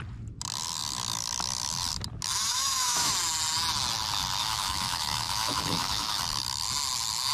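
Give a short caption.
Fishing reel drag screaming as a hooked mahi-mahi pulls line off the spool: a steady, ratcheting whir that wavers up and down in pitch with the fish's run.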